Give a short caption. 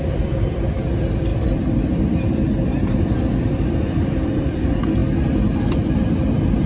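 Airliner cabin noise during the landing descent: a steady rumble of the engines and rushing air, with a constant low hum running through it.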